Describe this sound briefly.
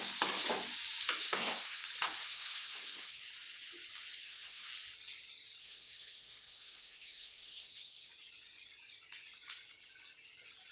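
Mustard seeds crackling and popping in hot oil in an aluminium kadai. A loud sizzle follows as chopped raw mango and green chillies hit the oil, with a spatula stirring and scraping against the pan.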